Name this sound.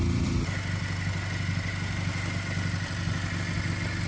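car engine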